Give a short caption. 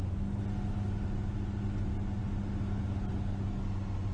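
Western Star dump truck's diesel engine heard from inside the cab, running steadily as the fully laden truck drives, its low note shifting a few times.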